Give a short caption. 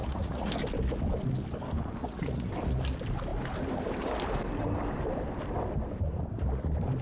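Underwater ambience: a muffled watery rumble with scattered small clicks and gurgles.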